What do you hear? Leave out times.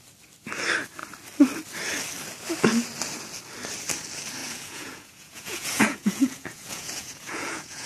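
Tissue paper crinkling and rustling in irregular bursts as a cat grabs and bites at it, with a few brief soft vocal sounds.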